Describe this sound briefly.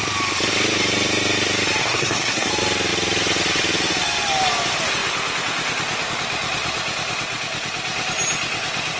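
Kawasaki Ninja 300's parallel-twin engine running under way.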